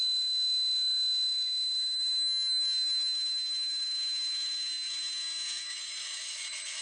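Axminster HBS250N bandsaw running and cutting a curved shape in a small piece of wood: a steady high-pitched whine over a hiss, cutting off suddenly at the end.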